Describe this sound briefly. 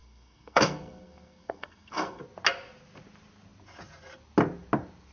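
Plastic tubes in a foam holder being loaded into a tube sealer's metal frame: a few knocks and scrapes.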